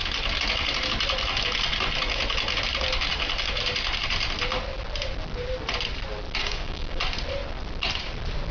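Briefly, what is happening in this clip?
A socket ratchet clicking: a fast run of clicks as a fastener is spun.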